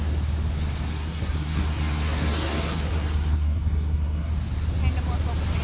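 Wind on an outdoor microphone: a steady low rumble with an even hiss above it, no distinct events.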